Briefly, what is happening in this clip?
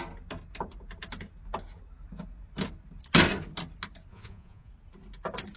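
Irregular clicks, knocks and light scraping as an old frame is pried and pulled off the edge of a Fiat 126 door's side window glass.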